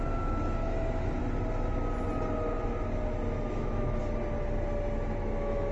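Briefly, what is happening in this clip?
Seibu 2000-series electric train running, its motor and gear whine in several tones falling steadily in pitch as the train slows, over a steady running rumble with a few faint clicks.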